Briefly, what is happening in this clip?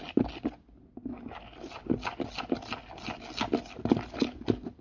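Hand mixing tinted glue in a plastic bowl: quick, sticky squelching and clicking.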